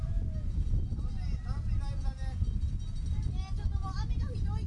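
Wind buffeting the microphone in a heavy downpour, a loud, steady low rumble, with indistinct voices talking over it.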